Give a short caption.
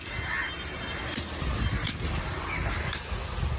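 Heavy chopping knife striking through a giant trevally's head on a wooden chopping block.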